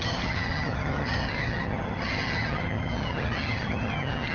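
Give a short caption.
A flock of gulls calling.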